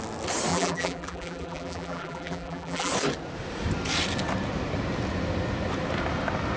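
Cordless drill spinning screws out of a rooftop HVAC unit's sheet-metal panel in two short bursts, with a smaller third burst just after. A steady low rumble comes in about three and a half seconds in.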